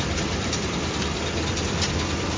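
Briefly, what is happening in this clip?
Kartar 4000 Crop Cruiser combine harvester running steadily while harvesting, its diesel engine and threshing machinery making one continuous heavy drone that grows a little louder as the machine draws near.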